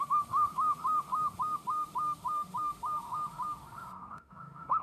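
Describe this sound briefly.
Zebra doves (perkutut) cooing: short phrases of rapid staccato notes repeated over and over.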